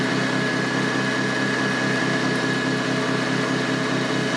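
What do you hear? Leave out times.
Deckel G1L engraving machine milling a steel bar under power feed, a 12 mm ISCAR roughing end mill cutting at 1000 RPM. The machine runs steadily, with a fast, even pulsing underneath and a thin high whine over it.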